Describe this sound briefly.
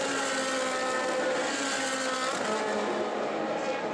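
Ferrari 458 Challenge race cars' naturally aspirated V8 engines at high revs on track, the engine note rising again and again as the cars accelerate through the gears.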